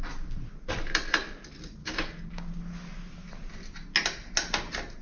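Light metal clicks and taps as a Deore LX rim brake arm is slotted onto a bicycle's rear brake boss and a hex key works its mounting bolt, coming in two short flurries.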